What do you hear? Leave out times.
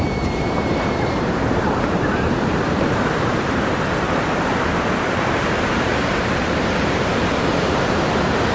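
Ocean surf washing onto a beach, a steady rush of noise, with wind noise on the microphone.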